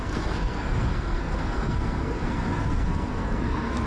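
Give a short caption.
City road traffic heard from a moving bicycle: a steady low rumble of wind and road noise.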